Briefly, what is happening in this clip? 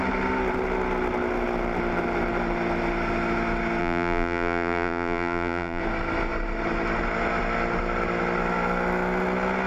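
Onboard sound of a stock Triumph Daytona 675's three-cylinder engine running at speed on track, with wind rush. The engine note slowly rises and falls with the throttle through the corners.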